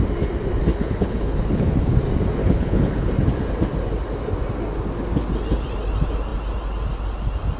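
Class 360 Desiro electric multiple unit running past and away along the platform: a steady rumble of wheels on rail and the carriages rushing by, easing slightly as the rear cab goes past.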